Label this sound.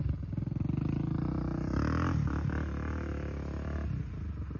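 ATV engine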